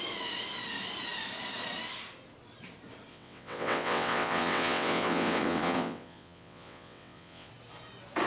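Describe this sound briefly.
A power tool runs in three spells.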